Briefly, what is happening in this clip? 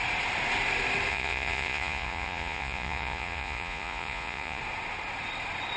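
BMW F650GS motorcycle riding slowly, its engine and road noise making a steady hum with no change in speed.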